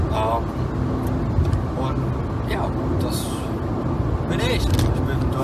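Car driving, heard from inside the cabin: a steady low engine and road rumble, with a man's voice over it at times.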